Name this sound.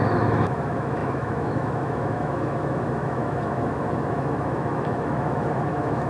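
machinery drone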